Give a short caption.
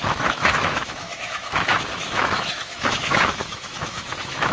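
Passenger train coach running at speed, heard at its open doorway: a steady rumble and irregular clatter of the wheels on the rails, mixed with rushing air, the level swelling and dropping throughout.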